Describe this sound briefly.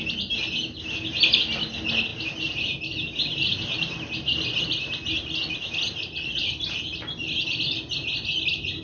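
A flock of baby chicks peeping continuously, many high overlapping cheeps at once.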